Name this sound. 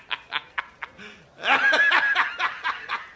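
laughter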